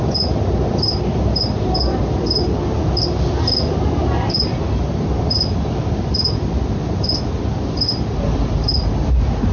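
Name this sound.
insect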